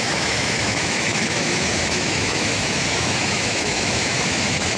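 Steady outdoor ambience of an open square: an even hiss with no distinct events.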